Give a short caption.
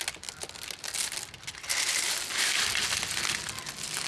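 Handfuls of tiny cone-shelled sea snails stirred and let fall back into a stainless steel bowl.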